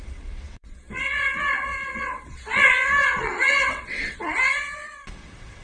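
Golden British Shorthair cat meowing: a run of several drawn-out meows over about four seconds, cut off suddenly.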